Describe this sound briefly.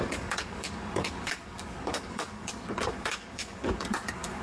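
A flurry of open-hand slaps, skin on skin.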